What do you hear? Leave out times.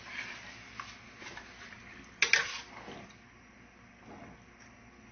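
Metal ladle scraping and clinking against a stainless-steel pot while pieces of chicken in thick curry are stirred: irregular knocks.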